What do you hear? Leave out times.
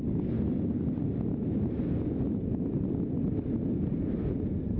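Yamaha ATV's single-cylinder engine running steadily and loudly as the quad rides over a rough, rocky trail.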